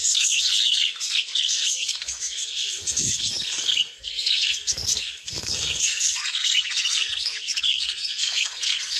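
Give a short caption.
A flock of budgerigars chattering, a dense, unbroken mass of high chirps and warbles from many birds at once.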